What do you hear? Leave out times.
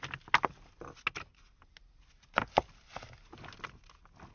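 Loose stones and rubble clinking and clattering as they are pulled aside by hand, in irregular clusters of sharp clicks and knocks with short pauses between.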